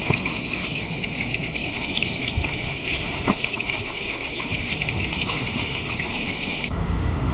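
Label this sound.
water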